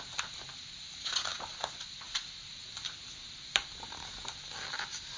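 Picture book being handled and its page turned: faint paper rustles and scattered light clicks.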